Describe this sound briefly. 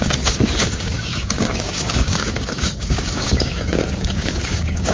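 Handling noise of a flexible lineset protection sleeve being stretched and worked by hand around bent refrigerant lines: irregular rubbing, rustling and sharp taps and clicks, with a steady low rumble underneath.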